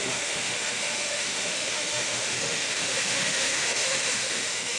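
Steady hissing machinery noise of a stone-crushing plant, with no clear rhythm. It cuts out for a split second near the end.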